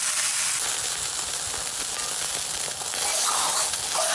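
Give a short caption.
A slice of bologna sizzling in a hot cast-iron skillet.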